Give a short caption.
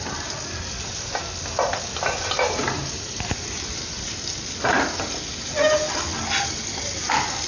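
Paratha frying in butter in a non-stick pan: a steady soft sizzle. A wooden spatula now and then scrapes and taps against the pan.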